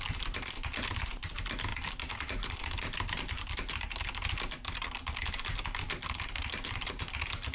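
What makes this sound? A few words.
computer keyboard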